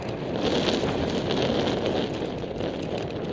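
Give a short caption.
Mountain bike riding fast down a dry dirt and gravel trail: tyres crunching and the bike clattering over the ground, with wind rushing on the helmet camera's microphone.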